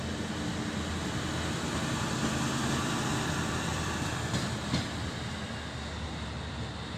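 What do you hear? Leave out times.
Alstom Minuetto diesel railcar moving through the station, its diesel engines droning steadily over wheel and track noise.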